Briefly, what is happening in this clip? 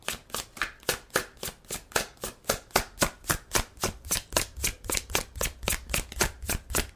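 A tarot deck being shuffled by hand.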